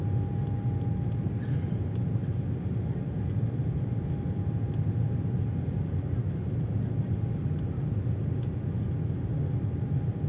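Inside the cabin of an Embraer E190 climbing out after takeoff: its General Electric CF34 turbofan engines running, a loud, steady low rush with a thin steady whine above it.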